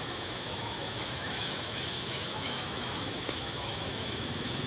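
Steady, high-pitched outdoor insect chorus, a continuous shrill buzz that does not change. There is one faint tick about three and a half seconds in.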